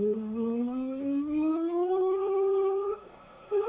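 A person humming one long note that slowly rises in pitch, breaking off about three seconds in, then two short hummed notes near the end.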